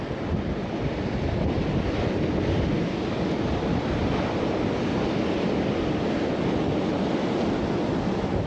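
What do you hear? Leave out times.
Sea surf breaking and washing among shoreline rocks: a continuous rush that swells and eases as sets of waves come in. Wind buffets the microphone with a low rumble underneath.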